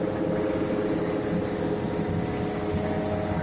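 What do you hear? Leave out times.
Steady mechanical hum with several fixed tones that hold unchanged throughout, with a few light knocks and a click over it.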